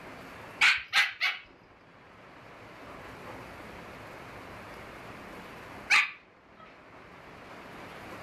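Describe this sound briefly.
Siberian husky puppies play-fighting and giving short, sharp barks.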